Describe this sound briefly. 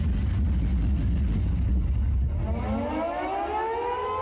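A loud rumbling noise.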